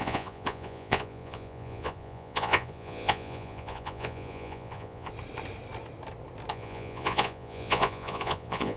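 Screwdriver working out the screw of an RV toilet's flush handle: irregular small clicks and taps of the metal tip on the screw and the handle, a few sharper than the rest.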